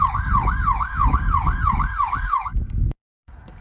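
Siren sound: a quick wail sweeping up and down about two and a half times a second, over a low rumble, stopping about three seconds in.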